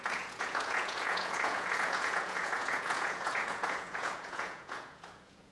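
Audience clapping, starting right away, holding for several seconds and dying away about five seconds in.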